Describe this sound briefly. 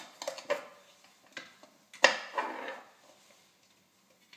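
Kitchen knife trimming the ends off green beans on a wooden cutting board.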